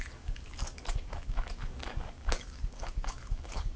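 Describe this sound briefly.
Close-miked chewing and biting of chicken and rice eaten by hand: a dense, irregular run of wet mouth clicks, smacks and crunches.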